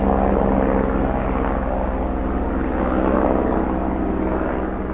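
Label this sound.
drone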